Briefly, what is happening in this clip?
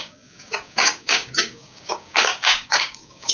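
Deck of tarot cards being shuffled by hand: a run of quick, irregular snaps and flicks as the cards slap and slide against one another.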